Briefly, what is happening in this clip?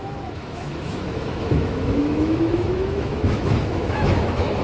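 R62 subway car pulling out of a station and picking up speed. The motors whine up in pitch early on, and the wheels clatter over rail joints, growing steadily louder.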